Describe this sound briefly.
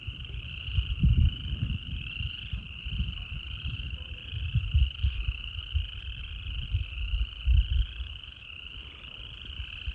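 A chorus of many frogs calling from a lake, short overlapping trills running on without a break.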